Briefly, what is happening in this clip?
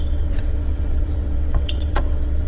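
Last drips of espresso falling from a Nespresso Lattissima Touch's coffee spout into a glass cup.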